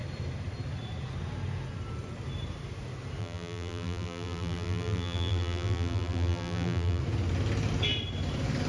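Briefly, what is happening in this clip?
Road traffic: motor vehicles running past on a town street, with a steady low rumble.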